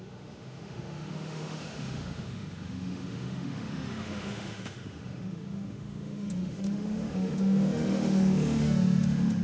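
An engine running steadily, growing louder over the last few seconds.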